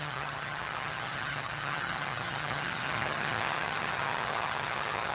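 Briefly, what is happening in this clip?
Steady outdoor rush of distant road traffic.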